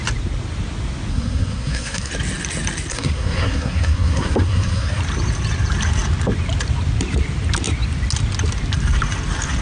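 Water moving around a small fishing boat, with a steady low rumble and scattered light clicks and knocks from the boat and fishing gear.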